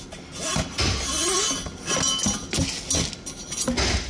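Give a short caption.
Irregular clinking and rattling of metal parts and tools being handled on a workbench, with several sharper knocks.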